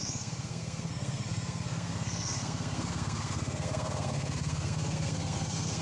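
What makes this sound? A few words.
vehicle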